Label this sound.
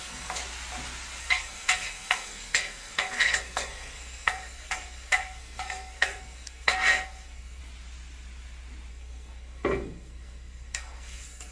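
frying pan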